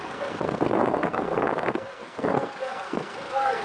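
Vehicles driving slowly past at close range on a street, engine and tyre noise swelling about half a second in and easing after two seconds.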